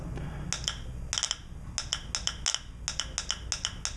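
Nissan Pathfinder automatic-transmission shift solenoid clicking open and closed each time the test probe touches its lead. About twenty sharp, irregular clicks, two to five a second, starting a little under a second in: the sound of a working solenoid.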